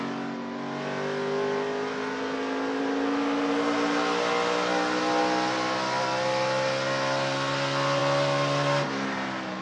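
NASCAR Truck Series V8 engine heard from the onboard camera at full throttle, its note climbing steadily as the truck accelerates down the straightaway. About nine seconds in the pitch drops suddenly as the driver lifts off the throttle.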